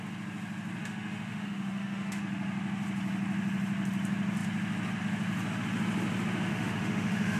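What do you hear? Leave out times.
Modified Jeep Wrangler YJ's engine working hard under load as it climbs a steep muddy gully.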